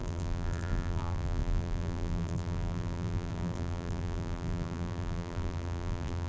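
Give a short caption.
A few faint computer mouse clicks, several in quick pairs, scattered over a low steady hum.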